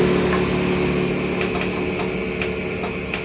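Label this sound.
wires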